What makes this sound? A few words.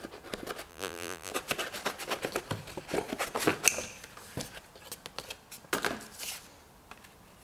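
tin snips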